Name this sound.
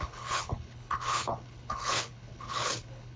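hairbrush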